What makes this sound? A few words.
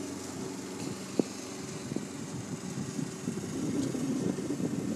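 lawn mower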